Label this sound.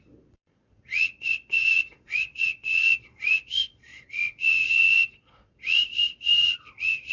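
whistle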